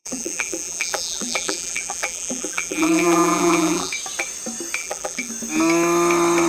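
A cow mooing twice, each moo about a second long and held at a steady pitch, over steady cricket chirping that starts after about a second of silence.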